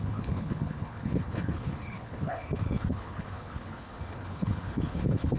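Wind buffeting the microphone in uneven low gusts, with faint, short high-pitched chirps between about a half and two and a half seconds in.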